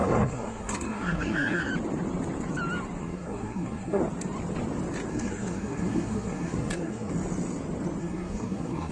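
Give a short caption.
Wind rushing over the microphone of a camera on a moving e-bike.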